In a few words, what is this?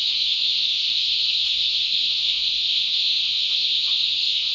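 chicks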